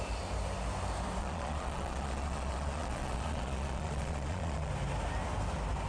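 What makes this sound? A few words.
jet aircraft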